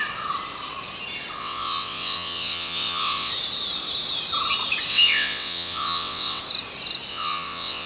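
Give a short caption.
Forest ambience.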